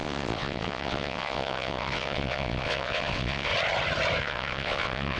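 Hawker Sea Fury's piston engine and propeller running at take-off power as it accelerates across the grass and lifts off, a continuous steady engine drone.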